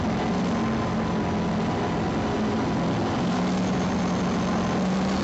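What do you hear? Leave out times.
Late model race car's V8 engine running hard, heard from inside the cockpit, loud and steady. Its pitch rises and falls several times as the driver opens the throttle and lifts, with other race cars' engines mixed in close by.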